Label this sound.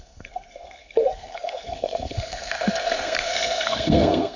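water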